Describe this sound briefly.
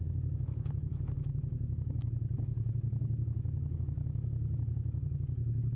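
Yamaha MT-07's parallel-twin engine running steadily as the bike rolls slowly.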